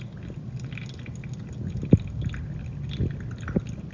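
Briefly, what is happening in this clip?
Hot water poured in a thin stream onto ground coffee in a ceramic pour-over dripper: faint crackling over a low steady hum.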